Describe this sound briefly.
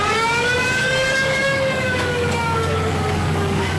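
Roller coaster ride machinery: a steady low hum with occasional sharp clanks while the train waits in the station.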